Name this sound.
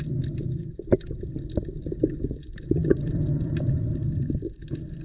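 underwater bubbles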